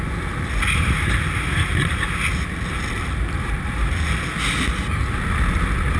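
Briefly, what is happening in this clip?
Airflow rushing over the camera's microphone in paraglider flight.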